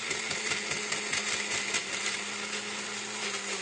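Single-serve personal blender running, its motor whirring steadily as it blends a nut drink, with a rattle of ingredients against the cup. The motor note stops just before the end.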